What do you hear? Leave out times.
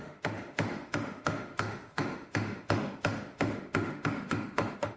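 Hammer tapping a new front wheel bearing into an ATV's steel hub yoke, striking only the bearing's outer race so it goes down evenly.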